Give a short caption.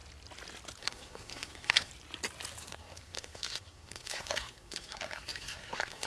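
Water sloshing and splashing in irregular surges, with some sharper splashes, as it is stirred up in shallow, muddy water.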